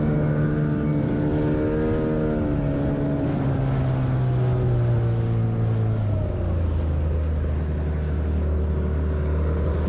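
Boat motor running under way, a steady engine note that drops to a lower pitch about six and a half seconds in, then stops suddenly near the end.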